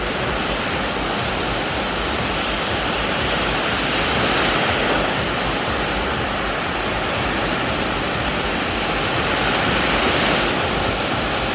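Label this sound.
ocean waves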